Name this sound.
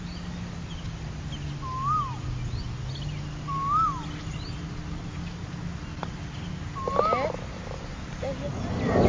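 birds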